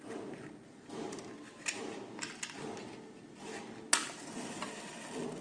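A matchbox being handled and slid open, with a few small clicks as a match is taken out, then the match struck on the box about four seconds in: one sharp scrape, the loudest sound, followed by a brief hiss as it flares.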